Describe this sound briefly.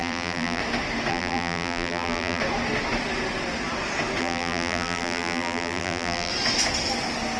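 Train moving through the station.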